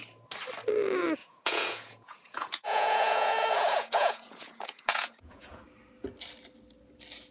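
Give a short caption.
Coffee beans rattling as they are scooped in.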